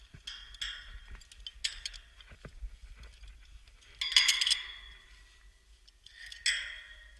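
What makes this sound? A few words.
snap hook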